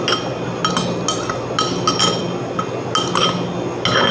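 Metal spoon clinking against a ceramic bowl of noodle soup as it scoops, a dozen or so light, irregular clinks that each ring briefly.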